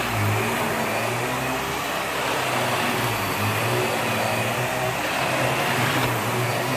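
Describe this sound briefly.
Upright vacuum cleaner running on carpet as it is pushed back and forth.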